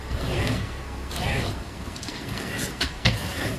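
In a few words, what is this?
sharpening stone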